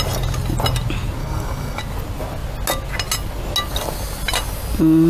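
A few scattered light clinks of tableware being handled, over a faint steady low hum.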